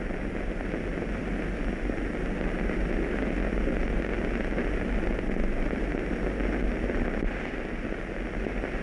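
Hiss and crackle of a worn 1930s optical film soundtrack, with a steady low hum and a single sharp click about seven and a half seconds in.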